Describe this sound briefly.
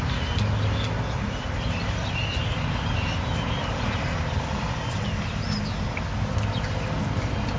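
A small knife slicing a hand-held cucumber, a run of short crisp cuts as slices drop into a metal bowl, over a steady outdoor background noise.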